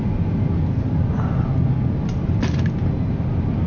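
Electric mobility scooter driving along a smooth store floor: a steady low motor and wheel rumble, with a few brief clicks about two and a half seconds in.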